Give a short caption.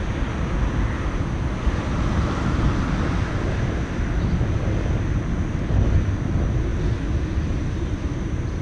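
Steady rumble of city road traffic with wind buffeting the microphone.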